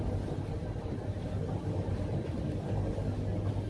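Electric rack-railway car of the Corcovado train running, a steady rumble with a low hum, heard from inside the car.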